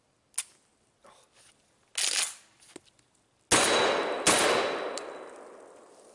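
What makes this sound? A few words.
shotgun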